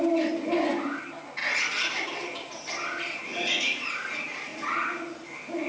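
Soundtrack of a TV clip playing through a room's speakers: a busy jumble of sound with a few held low tones early on, then short rising-and-falling cries about once a second.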